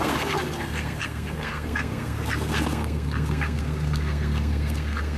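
Ducks on a pond quacking now and then in short calls, over a steady low rumble.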